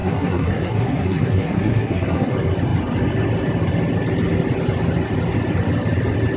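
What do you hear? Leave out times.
Inside the cabin of an Avro RJ100, its four Honeywell LF507 turbofan engines run at low taxi power as the jet turns onto the runway: a steady hum with a couple of low droning tones.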